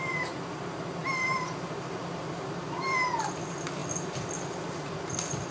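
A kitten meowing three times in high, thin calls, the last one falling in pitch at its end. It is calling for its food from behind a closed door.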